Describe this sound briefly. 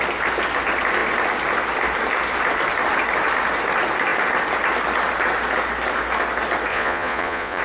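A church congregation applauding.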